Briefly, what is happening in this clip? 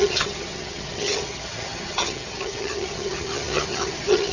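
Spiced onion-and-tomato masala sizzling as it fries in oil in a metal pot, with a spoon stirring through it and scraping the pot now and then.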